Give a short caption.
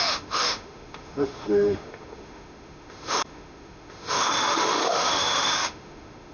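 Cordless drill boring into wood, reaming out a hole to take a carriage bolt: a few short trigger pulls.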